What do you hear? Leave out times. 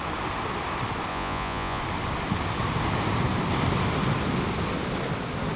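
Ocean surf.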